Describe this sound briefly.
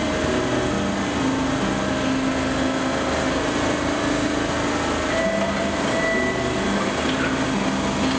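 MBTA Red Line subway train standing at the platform, its onboard equipment running with a steady mechanical drone and a low hum that shifts pitch in steps.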